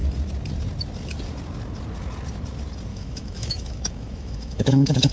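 Small metallic clicks and scrapes as bolts and the end piece are worked out of a Yamaha SR400's muffler silencer by gloved hands, over a low rumble. A brief low sound stands out about four and a half seconds in.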